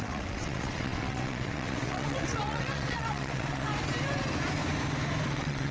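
Street ambience: a vehicle engine's low hum that grows louder about halfway through, with faint voices of passers-by.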